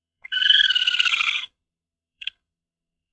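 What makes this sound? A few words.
pig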